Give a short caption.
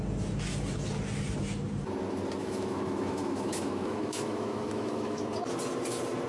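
A steady low hum of a machine or electrical appliance, with a few light clicks as the knife and cake are handled on the counter.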